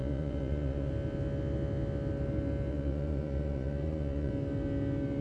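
Cabin noise of a Boeing 757-300 climbing after takeoff: the jet engine under the wing running steadily with a deep rushing roar, over which a few humming tones drone without change.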